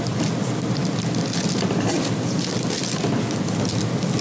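Tissue paper rustling and crinkling softly as fingertips press and smooth it down, with many faint light ticks scattered through.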